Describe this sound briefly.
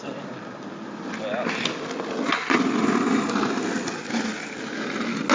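Skateboard wheels rolling over rough tarmac with a steady grinding rumble.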